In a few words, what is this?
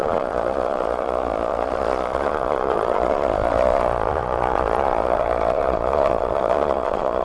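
skateboard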